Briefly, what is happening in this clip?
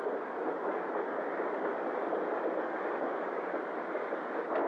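Train running on the rails.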